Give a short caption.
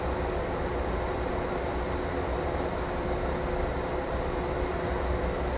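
Foundry furnace melting aluminum, its burner running steadily: a constant low rumbling noise with a steady hum.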